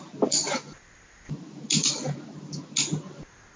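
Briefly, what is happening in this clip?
Sparse clicking from working a computer.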